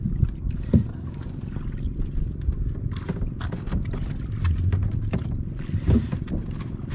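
Water slapping against the hull of a small wooden outrigger boat, over a low rumble of wind on the microphone, with a few short knocks of wood and line against the boat.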